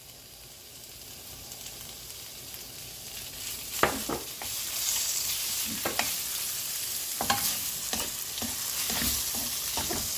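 Seaweed stems, onion and garlic sizzling in oil in a nonstick wok, the sizzle growing steadily louder as the pan heats. From about three and a half seconds in, a wooden spatula and a spoon knock irregularly against the pan as the food is stirred and tossed.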